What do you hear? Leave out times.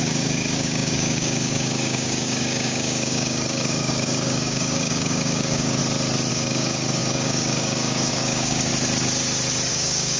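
Vehicle-mounted ULV cold fogger spraying mosquito insecticide: a loud, steady hiss of air and mist through its nozzles over the hum of its engine-driven blower.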